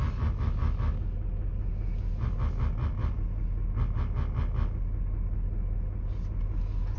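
Pickup truck's engine running at low revs while reversing, heard from inside the cab. Three bursts of rapid beeping from the rear parking sensors sound over it.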